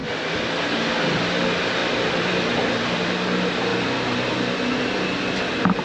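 Lifted Jeep driving slowly: a steady low engine hum under a constant rushing noise, with a light knock just after the start and another near the end.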